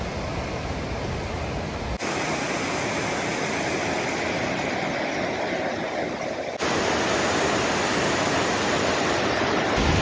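Zambezi River rapids just above Victoria Falls: fast white water rushing steadily over rocks. The sound shifts abruptly twice, about 2 and 6.6 seconds in, and a deeper rumble comes in near the end.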